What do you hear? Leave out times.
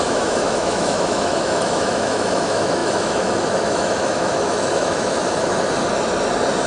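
Butane gas torch flame hissing steadily as it is played over sea urchins on a wire grill.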